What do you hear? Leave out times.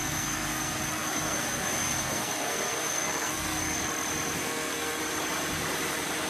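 ABG Titan 111 asphalt paver's diesel engine running steadily with a low hum, with a thin high-pitched whine over it.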